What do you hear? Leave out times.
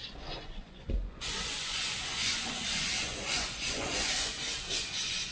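Creos PS270 0.2 mm airbrush spraying white base paint at about 23 PSI.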